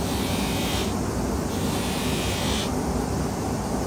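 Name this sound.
polishing machine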